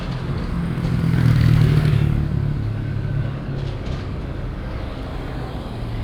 Site construction sound, Traffic sound, Excavator, Binaural recordings, Sony PCM D100+ Soundman OKM II